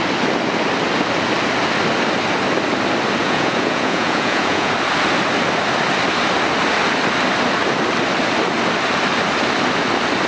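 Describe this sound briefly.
Water from the full Kandalama reservoir spilling over its concrete spillway, a loud, steady rush of falling and churning water.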